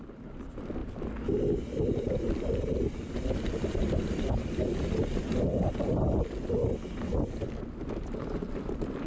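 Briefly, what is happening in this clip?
Wind buffeting the microphone of a mountain bike's ride camera, over the rumble of knobby tyres rolling on a bumpy dirt trail, with frequent short knocks and rattles from the bike as it hits bumps.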